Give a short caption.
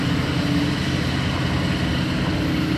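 Sumitomo SH220LC-3 excavator's diesel engine running while the machine swings and works its boom and arm.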